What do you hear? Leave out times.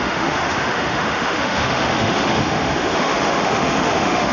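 Surf and wind noise on the microphone, with a faint high whir from a revolving-spool casting reel as its spool spins paying out thin nylon line after a cast.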